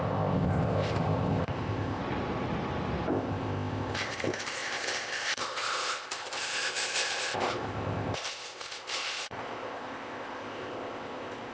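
Welding on the truck's underside: two spells of steady crackle and hiss, the first starting about three and a half seconds in and lasting some three and a half seconds, the second about a second long a little later. The welder himself calls the results trash welds.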